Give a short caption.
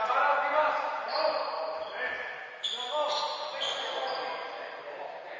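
Basketball bouncing on a hardwood gym floor, with men's voices calling out across the court and echoing in the large hall.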